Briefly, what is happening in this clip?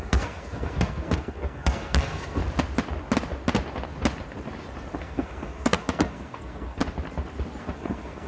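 Aerial fireworks display.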